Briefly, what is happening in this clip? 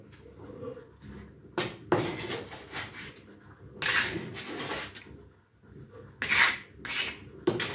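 Kitchen knife cutting ham into cubes on a thin plastic cutting board: irregular knocks of the blade against the board.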